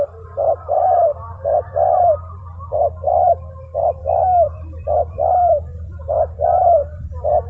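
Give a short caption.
Spotted doves cooing.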